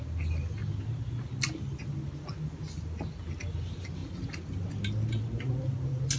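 Close-miked eating sounds: braised pork hock chewed with the mouth closed, giving scattered soft wet clicks and lip smacks over a low steady hum. Near the end come sharper clicks of swallowing as juice is drunk from a glass mug.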